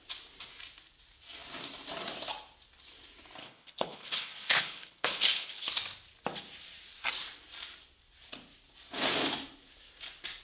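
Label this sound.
plastering trowel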